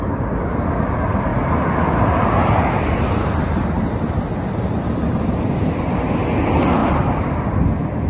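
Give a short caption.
Road traffic on a two-lane bridge.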